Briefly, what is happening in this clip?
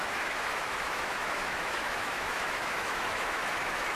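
Large concert audience applauding steadily, a dense, even sound of many hands clapping.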